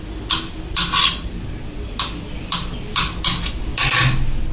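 A kitchen knife cutting down through a slab of fresh homemade paneer, its blade knocking on the board beneath. It makes about ten short, sharp taps, and the loudest come near the end.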